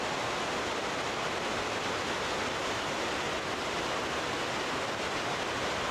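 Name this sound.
water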